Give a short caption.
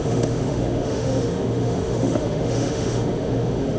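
A steady low rumbling hum.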